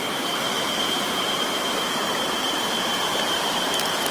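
Shallow river water flowing and rippling steadily over stones, with a thin steady high-pitched whine running through it and a couple of faint clicks about four seconds in.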